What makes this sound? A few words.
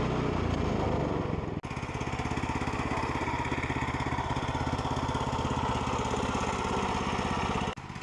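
sawmill engine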